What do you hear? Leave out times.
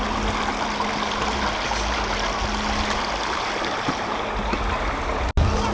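Shallow creek flowing over stones, a steady rush of running water.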